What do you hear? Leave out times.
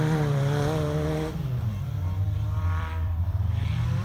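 Old wreck-race cars' engines racing on a dirt track, revving up and dropping back over and over as they accelerate and lift off.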